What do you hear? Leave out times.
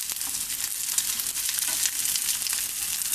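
Breaded potato-salad ham cutlets shallow-frying in oil in a frying pan: a steady sizzling hiss with many small crackles and pops.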